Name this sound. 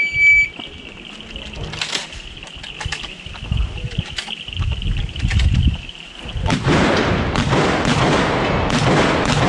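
pistol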